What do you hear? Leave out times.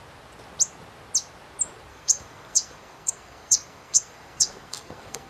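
White-vented violetear hummingbird singing from a perch.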